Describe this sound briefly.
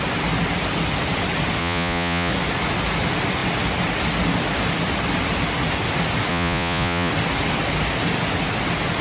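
Heavy rain falling steadily, an even hiss with the odd distinct drop.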